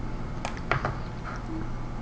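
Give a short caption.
Computer keyboard keys tapped in scattered, irregular clicks over a faint steady low hum.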